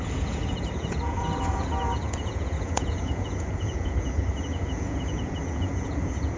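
Night insects chirping in short, evenly repeated pulses, with a steady thin high tone beside them, over a low rumble. A few faint clicks and a brief faint hum about a second in.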